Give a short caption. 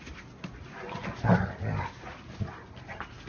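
Dogs making a few short, quiet vocal sounds.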